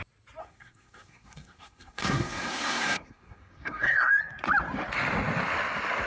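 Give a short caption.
A dog running through grass and leaping into a pond, in short clips cut one after another.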